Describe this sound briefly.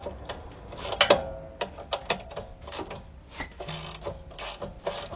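Socket ratchet clicking in short, uneven runs of strokes as a suspension bolt is worked on a Nissan 240SX, with a spanner held on the other end.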